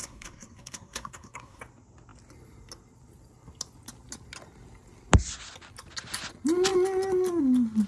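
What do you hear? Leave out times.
Scattered light clicks and taps as a ceramic pet water fountain is handled on a wooden floor.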